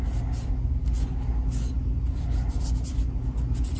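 A cloth gun-cleaning pad rubbing along a pistol slide in quick repeated wiping strokes as it scrubs off powder fouling, with a faint scratchy sound. A steady low hum sits underneath.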